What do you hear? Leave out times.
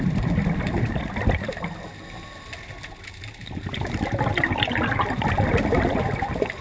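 A scuba diver's regulator breathing, heard underwater.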